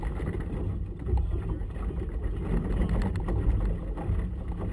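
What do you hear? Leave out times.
Steady low rumble of wind and choppy water around a small motorboat.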